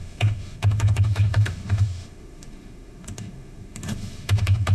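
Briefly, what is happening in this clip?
Typing on a computer keyboard: two short runs of keystrokes.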